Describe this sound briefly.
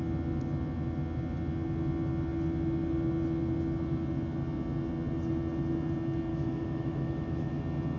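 Boeing 737-700's CFM56-7B jet engines and rushing airflow heard inside the passenger cabin: a loud, steady drone with a constant low hum.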